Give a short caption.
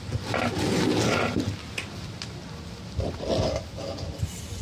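Plastic bubble wrap and packing film crinkling and rustling, with cardboard scraping, as wrapped parts are pulled out of a shipping box. It comes in irregular bursts with a few sharp clicks.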